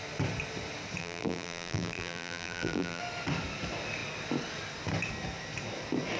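Pizza dough being rolled out with a wooden rolling pin on a tabletop: irregular soft knocks and thuds as the pin rolls and bumps the table and the dough is lifted and turned, with the loudest knock near the end.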